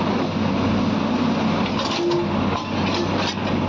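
JCB JS210 excavator's diesel engine running steadily under load while the bucket works the thrown track chain back onto the idler. Several metal clanks and knocks come through about halfway through, along with a couple of short whines.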